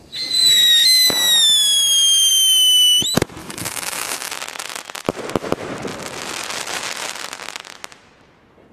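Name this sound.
firework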